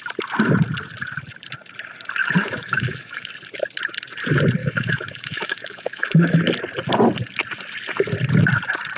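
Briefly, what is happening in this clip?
Water noise picked up by a camera held underwater: irregular gurgling and sloshing with scattered faint clicks.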